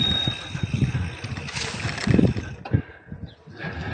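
A bicycle bell rung once, a clear high ding that fades within about half a second, warning others on a shared path that a cyclist is coming. Behind it, wind rush and tyre noise from the bike rolling along the path.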